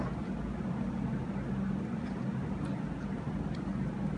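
Steady low hum, with a few faint light clicks in the second half.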